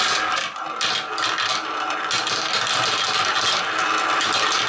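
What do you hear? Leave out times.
Many plastic balls rolling and clattering around the plastic spiral funnel trays of a toy marble run.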